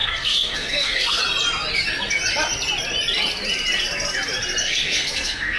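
Several white-rumped shamas singing at once, a dense overlapping mix of whistles, chirps and rapid trills with no pause.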